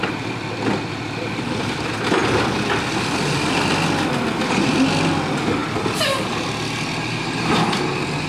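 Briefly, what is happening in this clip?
Mack LE garbage truck's diesel engine running while its automated side-loader arm dumps a cart.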